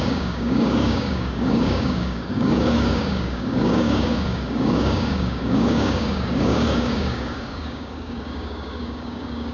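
Honda X-ADV 750's 745 cc parallel-twin with a 270-degree firing order being blipped on the throttle: about eight short revs, roughly one a second, then settling to a steady idle about seven and a half seconds in. The exhaust note is rough rather than smooth, with a V-twin-like beat.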